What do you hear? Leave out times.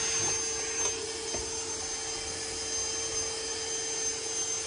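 Small Milwaukee 'lunchbox' shop vac running steadily with a constant motor whine, its hose nozzle sucking dirt and debris off a truck cab's rubber floor.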